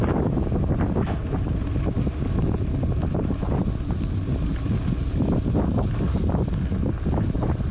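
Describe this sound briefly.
Wind buffeting the microphone over the steady rumble of mountain-bike tyres on a dirt trail, with frequent small clicks and rattles from the bike over bumps.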